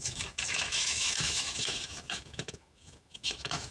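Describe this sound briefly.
Sheet of origami paper being folded by hand: bursts of rustling with sharp creasing strokes, broken by a few short silent pauses.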